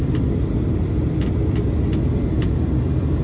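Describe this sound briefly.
Steady low rumble of a Boeing 767-300ER's engines and airflow heard inside the passenger cabin in flight, with a few faint clicks.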